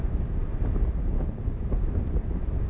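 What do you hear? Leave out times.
Wind buffeting the microphone of a hood-mounted camera on a vehicle driving along a paved road, a loud, uneven low rumble over the vehicle's road noise.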